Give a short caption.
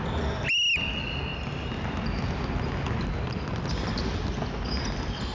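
Basketballs bouncing and thudding on a gym floor as children play at several baskets.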